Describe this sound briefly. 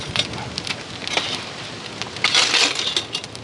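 Long metal poker scraping and knocking against burning logs and the steel firebox of a wood-fired offset smoker, in irregular clanks and scrapes.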